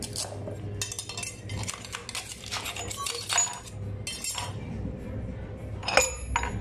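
Metal parts and tools being handled: a run of light clinks and rattles, then a sharper metallic clink with a brief ring about five and a half seconds in.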